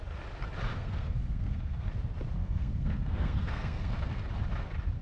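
Wind rumbling over the microphone while skiing downhill, with skis hissing and scraping across the snow in swishes every second or so.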